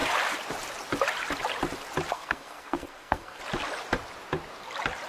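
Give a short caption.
Water sloshing and lapping with an irregular string of light knocks and clicks, like a small boat or wood moving on water.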